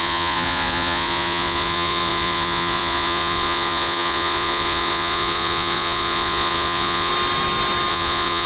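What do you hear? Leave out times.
Geprc Cinelog 35 cinewhoop drone's motors and ducted propellers whining in flight.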